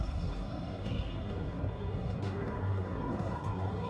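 A steady low rumbling drone from a suspense background score. Thin sustained high tones come in about halfway and hold on.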